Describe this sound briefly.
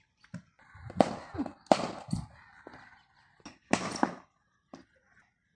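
Cricket ball being thrown down with a sidearm ball thrower and struck by a bat in practice nets.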